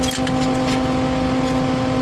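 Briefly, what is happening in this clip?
Steel angle-iron pieces clicking and knocking as they are set and clamped on a steel welding fixture table, over a steady hum.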